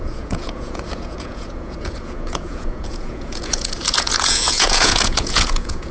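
Foil wrapper of a trading card pack being torn open and crinkled: a loud rip lasting about two seconds, starting a little past the middle. Before it come faint clicks of cards being flicked through by hand.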